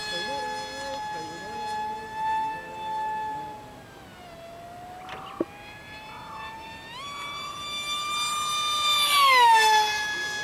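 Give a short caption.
FunJet RC flying wing's 2600KV brushless motor with a 6.5×5.5 pusher propeller, running at high power throughout.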